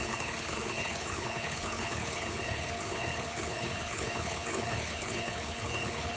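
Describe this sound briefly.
Electric hand mixer running at a steady speed, its beaters whisking an egg into a bowl of pie batter.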